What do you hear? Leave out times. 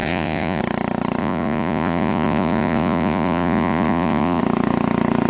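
Allis-Chalmers B-1 garden tractor's small engine running under way.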